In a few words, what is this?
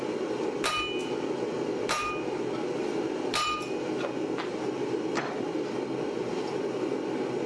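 hammer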